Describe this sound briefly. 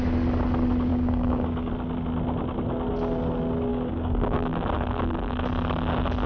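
50cc petrol engine of an RC tow plane running steadily on the ground close by, a low hum with a steady drone.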